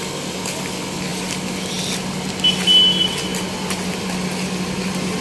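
Street ambience: a steady low hum with faint footsteps, and a brief high beep about two and a half seconds in.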